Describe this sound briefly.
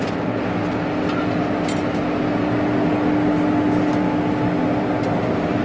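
Indian Railways electric locomotive running, heard from inside its cab.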